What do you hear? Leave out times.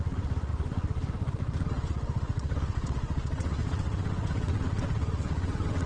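Royal Enfield Classic 350's single-cylinder engine running steadily as the bike is ridden over a rough dirt track.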